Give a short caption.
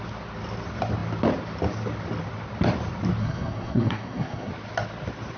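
Metal parts of a small electric fan motor (end bracket and copper-wound stator) knocking and clicking as they are handled and fitted together by hand: irregular sharp clinks and taps, a few of them louder, over a steady low hum.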